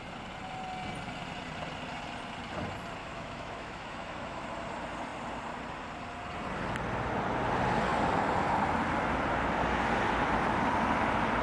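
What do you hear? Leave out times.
Diesel single-deck buses running close by with road traffic.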